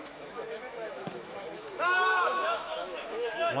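A single loud, high-pitched shout from a voice on the football pitch, about two seconds in, lasting about half a second, over faint open-air field ambience.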